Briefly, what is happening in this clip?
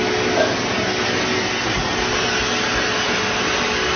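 Handheld cordless vacuum running steadily, a constant motor hum with a steady whine, with a few short knocks as it bumps about.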